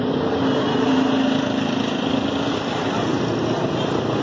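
Street traffic: vehicle engines running over a steady road noise.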